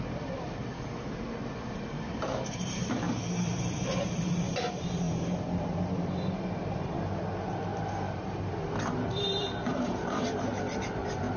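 Metal cookware clinking and scraping: a batter ladle, a pan lid and a flat spatula working a small appam pan, with sharp clinks about two to three seconds in, near the middle and again near the end. Under it runs a steady low hum of street background noise.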